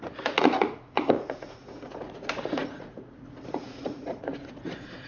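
Scattered plastic clicks and knocks as the grille's retaining clips are pushed and pulled free from a 2020 Mustang GT's plastic front bumper cover.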